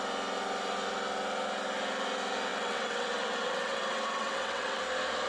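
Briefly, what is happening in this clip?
Diesel engine of roadworks machinery running steadily: a small twin-drum road roller and tipper lorries on an asphalt patch. It sounds thin, with little bass.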